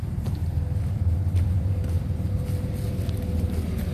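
Steady low rumble of vehicle traffic with a faint steady hum, and a few faint footsteps on gravel.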